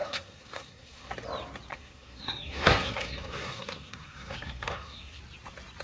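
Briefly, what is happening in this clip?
Rustling and sharp clicks of plastic mesh netting and thin tie wire being handled as the net is fastened over a bamboo wall, with chickens clucking now and then.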